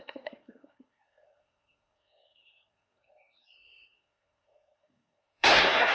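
Winchester Model 1895 lever-action rifle chambered in .30-06 firing one loud shot about five and a half seconds in, the report dying away over a second or so. Before it, a short run of faint clicks and a few faint bird chirps.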